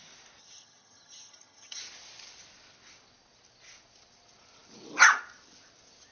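A bull terrier gives one short, sharp bark about four and a half seconds in, with only faint scattered ticks around it.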